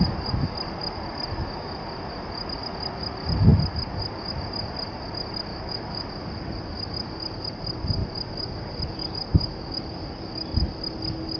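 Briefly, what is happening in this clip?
Insects chirring steadily in the grass, a fast-pulsing high trill that never stops. Irregular low thumps break in now and then.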